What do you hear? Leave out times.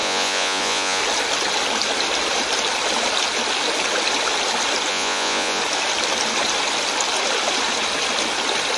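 Creek water rushing steadily over a shallow, layered rock shelf into a pool: an even, unbroken rush with no changes.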